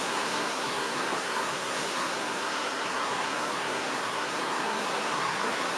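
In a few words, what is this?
wind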